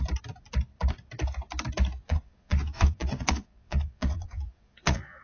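Typing on a computer keyboard: quick, irregular runs of keystrokes with short pauses, stopping about five seconds in.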